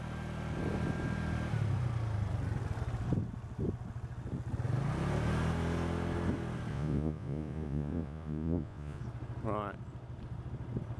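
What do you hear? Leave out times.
A motorbike's engine runs steadily while riding along a street.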